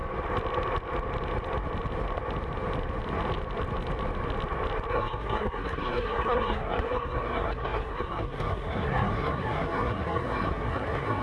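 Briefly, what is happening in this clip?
Steady, loud rush of wind on a GoPro Hero 3's microphone from a road bike moving at speed.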